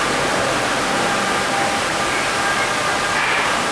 L'Aquila, Fontana Luminosa - 2017-05-29 12-Fontana Luminosa
29 May 2017, 16:34